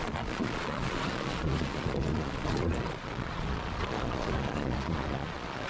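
Rushing whitewater of a small rocky rapid around a canoe running down it, with water splashing along the hull and wind buffeting the microphone.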